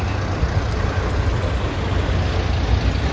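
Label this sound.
vehicle engine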